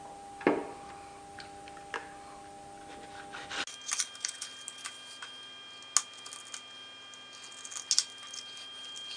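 Scattered sharp clicks and light metallic knocks of hands pulling metal Märklin M-track sections apart and handling the 5128 double slip switch, with a screwdriver working at its screws; the clicks come thickest in the second half.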